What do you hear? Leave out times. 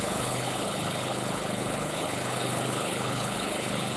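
A small engine running steadily, a continuous even drone that neither rises nor falls.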